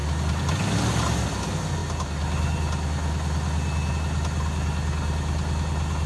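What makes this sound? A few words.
car engine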